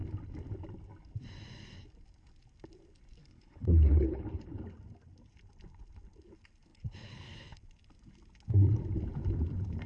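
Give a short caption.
A diver breathing through a regulator underwater: a hissing inhale.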